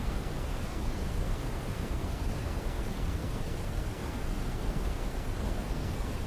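Brown noise, a calibrated test signal for headphone measurements: a steady, even rumble-like hiss whose level falls off toward the high end, with most of its energy in the bass.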